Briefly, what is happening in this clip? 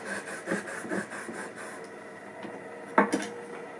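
Quick back-and-forth scraping of a small block rubbed across a flat sharpening stone.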